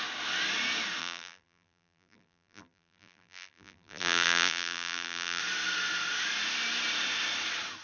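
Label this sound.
jigsaw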